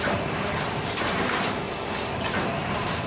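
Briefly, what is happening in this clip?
Automatic cutting and sewing machine for PP woven sacks running.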